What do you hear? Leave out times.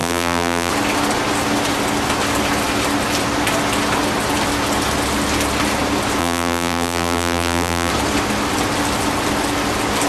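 Steady, even hiss with a low steady hum underneath.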